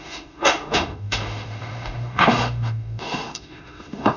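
A covered glass dough container being handled on a stone counter, its snap-on plastic lid being prised off: several sharp knocks and clicks, the loudest about two and a half seconds in and two quick clicks near the end. A low hum runs for about two seconds in the middle.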